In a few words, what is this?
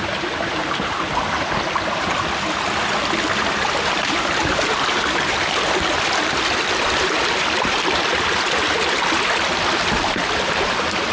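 creek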